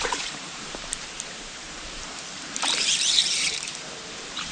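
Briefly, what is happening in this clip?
Light water trickle and rustling at the pool edge.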